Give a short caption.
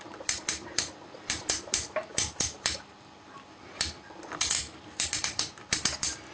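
Front-panel rotary selector switch of a Telequipment D61 oscilloscope being turned through its positions, clicking sharply from detent to detent in quick runs.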